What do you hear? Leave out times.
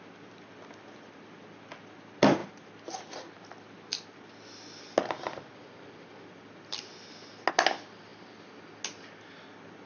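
A fixed-blade knife chopping and splitting sticks of resinous fatwood against a wooden board: about ten sharp knocks and cracks at irregular intervals.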